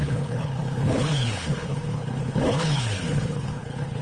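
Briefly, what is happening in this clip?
Kawasaki Z900RS inline-four on its stock exhaust: a short steady whine with the ignition on.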